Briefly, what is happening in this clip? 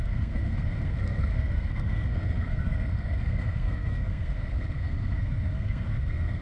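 Kawasaki ZR7's air-cooled inline-four breathing through an aftermarket MTI exhaust, running steadily at cruising revs in a road tunnel.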